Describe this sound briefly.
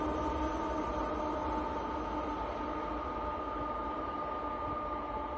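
Train rolling along the rails out of view.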